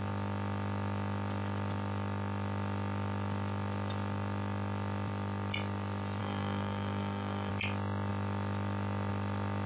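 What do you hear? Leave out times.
Steady low electrical hum from the recording chain.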